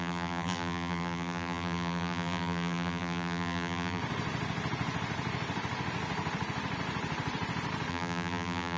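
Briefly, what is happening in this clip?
Small walk-behind power tiller's engine running steadily while it cuts a furrow through the soil, slowly fading as the machine moves away.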